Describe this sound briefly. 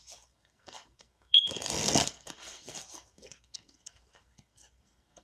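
A deck of oracle cards being shuffled by hand.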